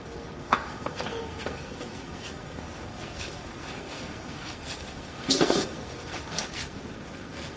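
A new spin-on oil filter being screwed on by hand under the car: faint handling noise with a few light clicks and knocks, the loudest cluster about five and a half seconds in, over a steady low background hum.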